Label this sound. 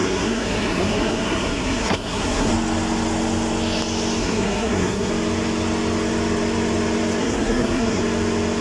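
machine hum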